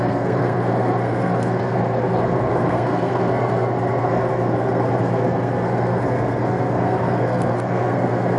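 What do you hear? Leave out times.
Cruise boat's engine running with a steady low drone, heard on board while under way.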